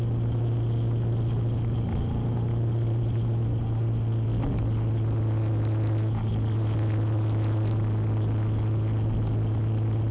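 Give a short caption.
A car driving along a road, heard from inside the cabin through a dashcam microphone: a steady, loud low drone of engine and road noise.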